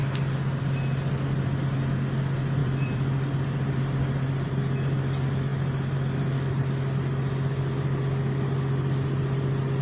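Class 175 diesel multiple unit's underfloor diesel engine heard from inside the passenger saloon: a steady low drone with one strong hum, unchanging, as the train sits or creeps slowly at the platform.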